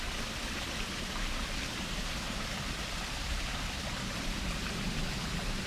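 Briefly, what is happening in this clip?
Small woodland waterfall, a thin five-tier cascade, splashing steadily into its pool.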